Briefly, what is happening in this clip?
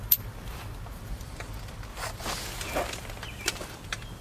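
Irregular metallic clinks and taps as steel U-bolt nuts and washers are handled and threaded on by hand at a van's rear leaf-spring axle, over a steady low hum.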